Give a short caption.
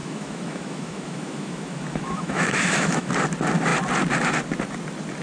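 Close rustling and crinkling of dry stalks and blind material against the microphone as the hunter shifts inside a layout blind.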